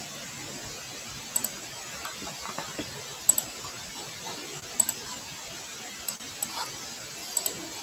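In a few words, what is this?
computer mouse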